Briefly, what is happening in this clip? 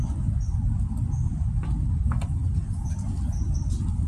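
Outdoor ambience: a steady low rumble with short, high chirps scattered through it and a few faint clicks.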